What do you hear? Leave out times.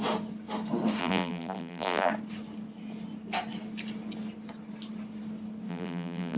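A toddler's metal fork clinking and scraping against a plate and a rice bowl: a few sharp clinks.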